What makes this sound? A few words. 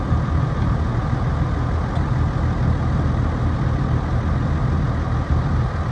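tractor engine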